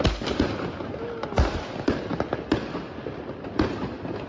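New Year fireworks and firecrackers going off all around: about half a dozen sharp bangs at irregular intervals, with smaller cracks between them, over a continuous background of crackling.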